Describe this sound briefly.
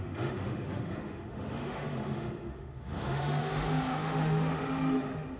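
Monster truck's supercharged V8 engine revving again and again.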